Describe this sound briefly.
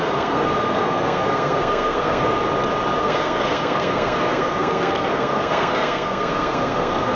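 Budd R32 subway train running at speed through a tunnel: a loud, steady roar of wheels on rail with faint rail-joint clicks.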